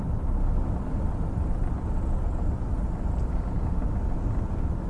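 Ford F-150 pickup truck running, a steady low rumble heard from inside the cab.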